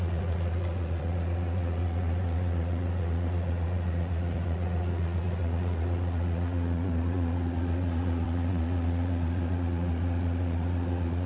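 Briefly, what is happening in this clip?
Engine of a nursery work machine running steadily with an even, low hum.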